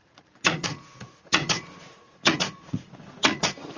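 A small staple gun loaded with T50 staples firing repeatedly into carpet on the floor, about once a second. Each shot is a sharp double snap.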